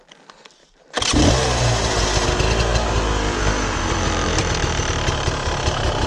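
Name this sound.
motorcycle engine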